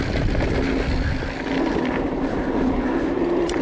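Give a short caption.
Marin Mount Vision 8 full-suspension mountain bike rolling along on knobby tyres, a steady tyre hum over pavement with wind on the microphone.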